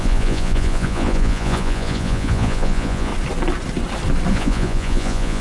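Wind rumbling on the microphone, with scattered crackles and crunches of cattle tearing at and chewing hay close by.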